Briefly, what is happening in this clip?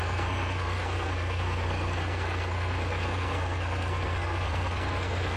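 BMC TM-140 truck's diesel engine idling steadily with a deep, even low rumble.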